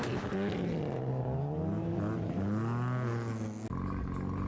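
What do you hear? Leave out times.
Mazda RX-7 rotary engine revving as the car pulls away: the revs climb sharply, drop, climb again and fall back.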